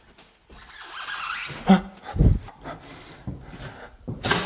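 Rubbing and scraping noises, with a sharp knock and a dull thump about halfway through.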